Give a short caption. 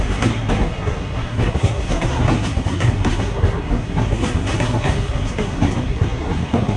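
Freight train hauled by an EH500 electric locomotive rolling past at steady speed: a continuous rumble of wheels on rail with many irregular clicks and clacks over the rail joints.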